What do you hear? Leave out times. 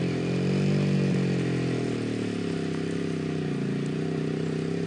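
Motorcycle engine labouring under load in deep mud, its revs rising and falling a few times.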